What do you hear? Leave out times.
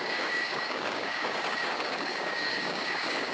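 Boeing 757's jet engines at taxi power.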